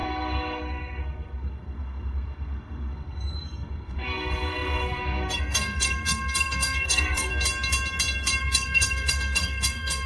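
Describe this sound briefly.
Great Lakes Central locomotive air horn sounding the grade-crossing signal, several notes at once: long, long, short, long.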